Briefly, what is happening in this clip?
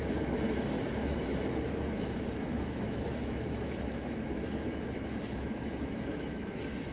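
Freight train of empty flat wagons, hauled by a GBRf Class 66 diesel, passing close by.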